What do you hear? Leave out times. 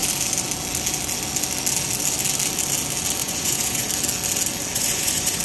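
Dual-torch automatic pulsed gas metal arc welding on steel pipe: the arcs crackle and hiss steadily over a low steady hum.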